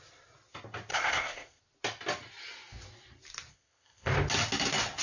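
Kitchen cupboard opened and closed and crockery handled as a plate is fetched, a few soft knocks and rustles, then a louder clatter about four seconds in.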